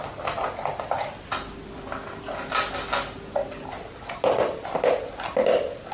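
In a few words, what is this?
dog eating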